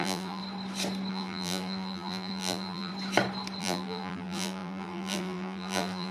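A cleaver chopping on a thick wooden chopping block in slow, even strokes, about three chops every two seconds, over a steady low hum.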